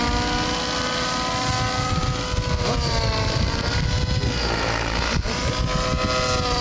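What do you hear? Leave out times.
A 90-class T-Rex radio-controlled helicopter in flight, its rotor and drivetrain whine rising and falling in pitch again and again as it manoeuvres.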